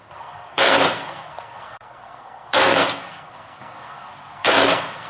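Three gunshots about two seconds apart, each with a brief decaying echo: 9mm Luger rounds fired from an H&R Tamer 20-gauge single-shot shotgun through a Short Lane chamber adapter.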